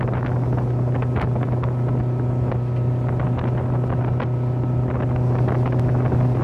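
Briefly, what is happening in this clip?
Four Winns 180 Horizon speedboat running at a cruise speed of about 29 mph: a steady engine drone under the rush of the wake and spray, with wind buffeting the microphone.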